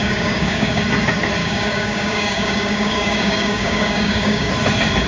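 Coal train hopper wagons rolling past close by: a loud, steady rumble of steel wheels on rail with a constant hum running through it.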